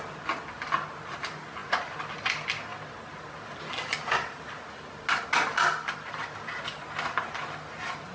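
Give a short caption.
Small screwdriver turning screws out of a plastic toy car's chassis, with irregular clicks and taps as plastic parts and small screws are handled on a table.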